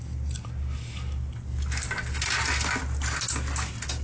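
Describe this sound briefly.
Sleeved power-supply cables and their plastic connectors being handled and shifted inside a metal PC case.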